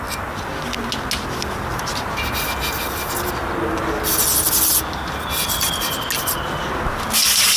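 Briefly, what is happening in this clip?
Steel gasket scraper scraping old gasket residue off the sealing face of a 1.9 TDI cast-iron engine block: steady scratchy rubbing with small clicks of the blade on the metal.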